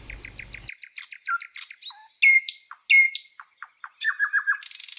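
Birdsong: a quick run of chirps, then a few sharp whistled notes that glide in pitch, and a short fast trill near the end.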